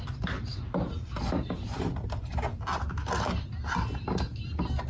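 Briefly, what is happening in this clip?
Small plastic toy pieces clicking and knocking irregularly as they are handled: a Piranha Plant figure being worked into its green plastic pipe on a toy playset, about a dozen light clicks.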